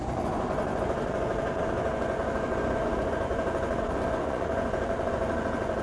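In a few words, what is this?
generator engine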